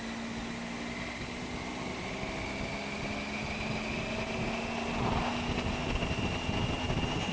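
Triumph Tiger 800 XRx's three-cylinder engine running at a steady cruise, its note edging up slightly in the second half, under rushing wind noise on the bike-mounted microphone that grows louder and gustier from about five seconds in.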